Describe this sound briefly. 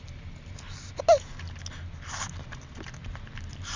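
Close-up eating sounds of jjajangmyeon: chewing with small wet mouth clicks, and noodles slurped in two airy bursts.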